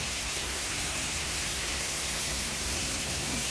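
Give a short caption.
Heavy rain falling steadily onto a flooded yard and patio, a dense, even hiss with no let-up.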